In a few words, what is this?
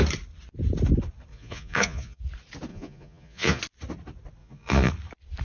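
knocks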